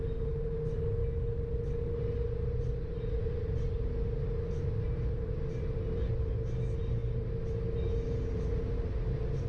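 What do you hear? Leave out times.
Cabin noise of a Citroën C6 with the 2.7 V6 HDi diesel cruising at autobahn speed.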